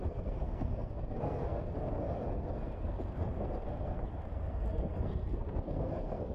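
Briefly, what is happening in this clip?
A UTV driving at a steady speed along a dirt road: engine and driving noise held even throughout, with no change in pace.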